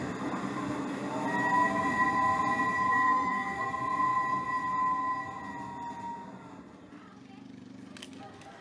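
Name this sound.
train whistle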